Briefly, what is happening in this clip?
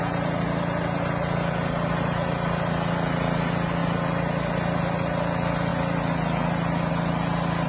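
Small single-cylinder engine running steadily at constant speed, driving a fish-feed pellet machine.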